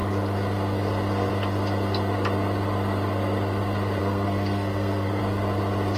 Unnamed Road, Malton, UK - the boiler ...
the boiler ... pair of jr french contact mics either side of casing ... there are times of silence ... then it fires up at 08:45 and 14:00 ...